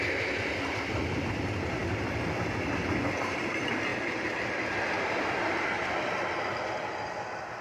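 Freight wagons rolling past at speed: a steady rumble of wheels on the rails with a faint high wheel ringing. The noise fades over the last couple of seconds as the tail of the train moves away.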